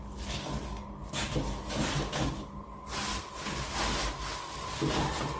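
Paper bag and cardboard boxes rustling and knocking lightly as they are picked up and moved, over a faint steady hum.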